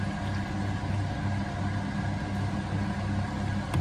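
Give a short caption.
A steady low mechanical hum, like a small motor running.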